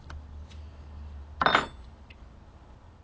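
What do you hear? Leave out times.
Wooden parts being pried and knocked loose from a CNC-cut plywood sheet with a small metal pry bar: a few light taps.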